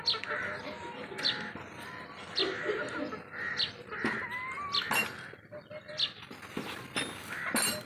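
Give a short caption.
Farmyard animal sounds: birds chirping and calling throughout.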